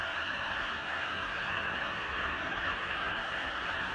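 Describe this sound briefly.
Small waterfall rushing steadily.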